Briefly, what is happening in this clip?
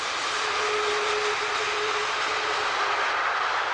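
Boeing 777-200ER's Rolls-Royce Trent jet engines during the landing rollout just after touchdown.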